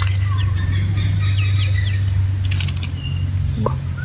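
Insects chirring: a steady high whine and an evenly pulsing trill, over a low steady hum, with a few faint short chirps and a brief patter of clicks near the middle.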